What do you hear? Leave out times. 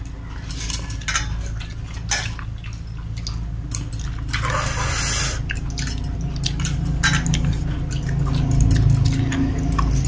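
Eating by hand: fingers squishing and mixing watered rice (pakhala) in a steel bowl, with chewing and scattered small clicks.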